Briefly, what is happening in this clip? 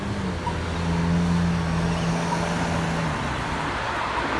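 Road traffic.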